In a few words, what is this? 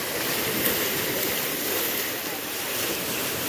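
sea waves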